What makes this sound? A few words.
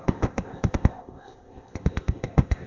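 clicking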